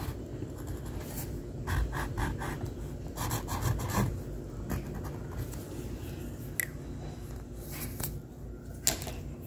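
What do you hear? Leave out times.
Black Sharpie marker tip scratching across painted canvas in short clusters of quick strokes, faint, with pauses between them, over a low steady room hum.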